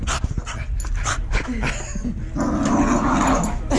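Cavapoo dog growling playfully while worrying a toy during tug-of-war play, a longer growl building about two and a half seconds in, with scattered short clicks and knocks throughout.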